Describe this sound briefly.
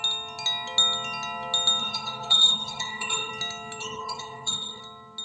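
Wind chimes ringing, with many irregular overlapping strikes and long ringing tones at different pitches.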